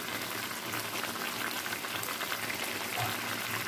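Blended spice paste bubbling and sputtering steadily as it cooks down in a pan, the water from blending cooking off, with a spoon stirring through it.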